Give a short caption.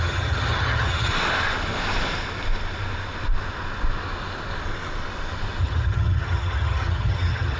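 Broken surf and whitewater washing around in shallow water.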